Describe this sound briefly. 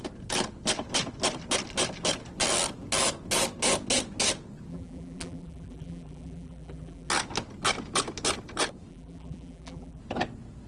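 Screwdriver working screws out of a Mercedes E-Class (W210) plastic centre console.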